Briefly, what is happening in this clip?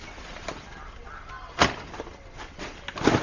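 About six sharp knocks at irregular intervals over a faint background.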